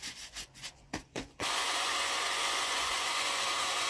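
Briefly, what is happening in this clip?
A few quiet knocks and scrapes.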